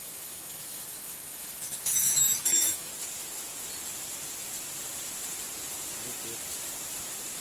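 Metal hand tools clinking and clattering twice, loud and short, about two seconds in, over a steady hiss.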